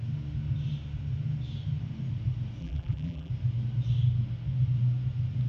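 Mother cat purring with a steady low rumble as her kittens nurse, swelling and easing with her breaths. A few short, faint high squeaks sound over it.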